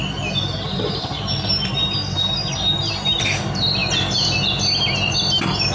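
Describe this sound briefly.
Small birds chirp repeatedly in the background over a steady low hum.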